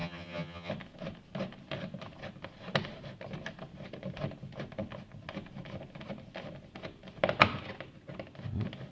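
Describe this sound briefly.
Screwdriver turning the faceplate screws out of a plastic double wall socket: a dense run of small irregular clicks and scrapes.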